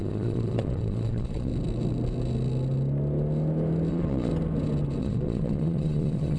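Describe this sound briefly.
Mitsubishi Lancer Evolution IX's turbocharged four-cylinder engine with an aftermarket muffler, heard from inside the cabin while driven flat out.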